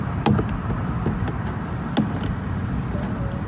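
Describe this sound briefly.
Scissors snipping through elastic cord netting.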